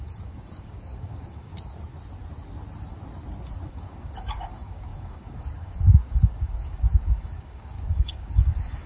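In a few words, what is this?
insect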